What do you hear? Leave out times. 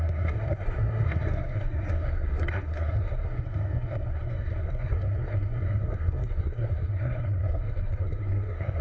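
Peugeot 207 rally car driven at speed on a dirt road, heard from inside the cabin: a steady engine drone mixed with tyre and road noise, with no big changes in loudness.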